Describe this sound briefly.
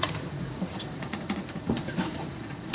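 Glass side panel of a PC case being handled and its thumbscrews undone by hand: scattered small clicks and taps.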